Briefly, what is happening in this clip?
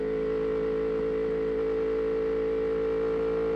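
Yamaha R1 inline-four sportbike engine through an Akrapovic exhaust, under way on the road.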